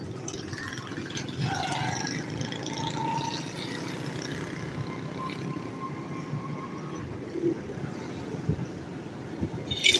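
Street traffic and road rumble heard while riding through a city street, with a steady mixed din and a faint drawn-out tone in the middle stretch. A short loud burst comes right at the end.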